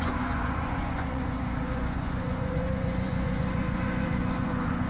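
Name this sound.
wheel loader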